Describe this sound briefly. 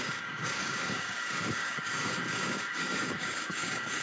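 Hand-held turning tool cutting a large wooden blank spinning on a wood lathe: a continuous rough scraping hiss with many brief breaks as the tool lifts off the wood, over the steady whine of the lathe's electric motor.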